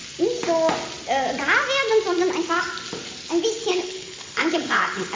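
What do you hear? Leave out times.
Buckwheat-and-chicken balls frying and sizzling in oil in a nonstick pan as the pan is shaken and tossed to turn them, the balls rolling and scraping in it.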